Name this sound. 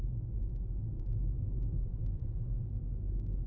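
car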